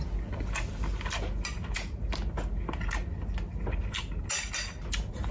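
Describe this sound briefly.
Metal spoon and fork clinking and scraping on ceramic plates during a meal of rice and sautéed bottle gourd, with chewing.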